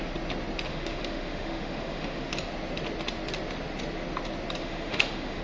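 Desktop calculator keys pressed with the tip of a pen: a string of light plastic clicks, a few a second, with one sharper click about five seconds in.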